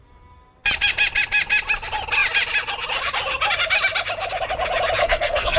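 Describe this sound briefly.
Laughing kookaburra call.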